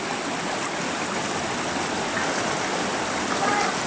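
Shallow rocky river running fast over rocks and small rapids: a steady rushing of water.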